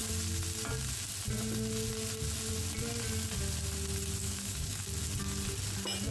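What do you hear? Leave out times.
Split peas and minced meat sizzling in oil in a nonstick pan, with a spatula scraping and stirring through them at times. There are a few sharp clicks of the spatula against the pan.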